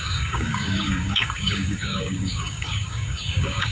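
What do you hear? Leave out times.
Mouth sounds of someone eating Java plums (duhat): chewing, with three sharp wet clicks or smacks.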